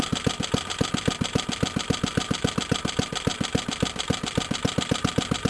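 Suffolk Iron Foundry 75G14 small single-cylinder petrol engine ticking over in an even, rapid firing rhythm. It is idling steadily on a carburettor just reset for a new fuel filter.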